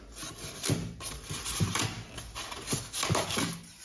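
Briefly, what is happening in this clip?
A cardboard box and its packing being handled and opened by hand: irregular rubbing and scraping.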